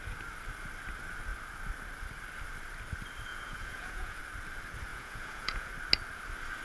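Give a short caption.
Muffled low rumble of a bicycle rolling over city pavement, heard through an action camera's housing.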